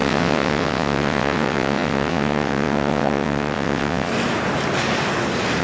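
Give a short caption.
Steady rushing of wind and waves, with wind buffeting the microphone.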